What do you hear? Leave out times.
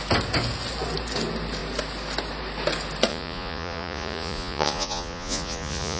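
Mixed household rubbish being sorted by hand: scattered knocks, clatters and rustles as items and plastic bags are handled and dropped into bins. Underneath is a steady low rumble of wind on the microphone.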